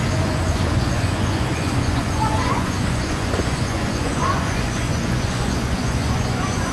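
Outdoor ambience: a steady low rumble with faint, short, high chirping calls every couple of seconds.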